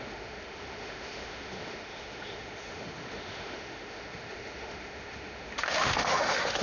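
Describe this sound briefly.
Steady flow of river current.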